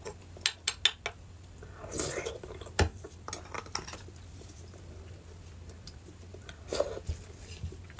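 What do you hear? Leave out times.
A metal spoon scraping and clicking against the inside of a beef marrow bone as the marrow is dug out.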